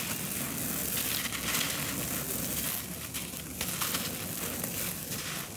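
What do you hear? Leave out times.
Dry red dirt blocks crumbling in bare hands, the loose grainy soil trickling and pouring through the fingers onto a dusty floor in repeated gritty rustles.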